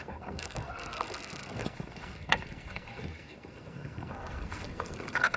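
Irregular knocks, rustling and scraping from handling gear and a fish on a bass boat's deck, with a faint short rising squeak about half a second in and a few brief pitched chirps near the end.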